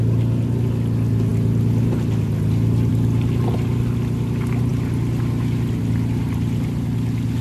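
Pickup truck engine running steadily at low revs on an off-road trail, an even low drone with no revving.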